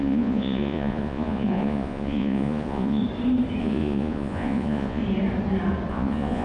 Altstadt-Nord, Köln, Deutschland - Köln Hauptbahnhof / Cologne Central Station
Geräusche aus dem Kölner Hauptbahnhof, Gleis 10. / Noise from the Cologne main train station, railway 10.